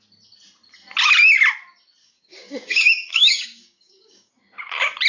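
A young hill myna, three months old and not yet able to talk, giving three short calls about a second and a half apart, each with a wavering, rising and falling pitch.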